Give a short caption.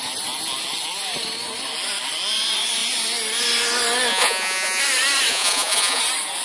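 Several large-scale RC off-road buggies with small two-stroke petrol engines racing on a dirt track, their engines buzzing and revving up and down over and over as they accelerate and brake through the corners.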